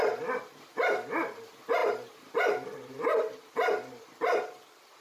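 A Jindo dog barking repeatedly: about eight loud, sharp barks, one every second or less, with a short pause before a last bark near the end.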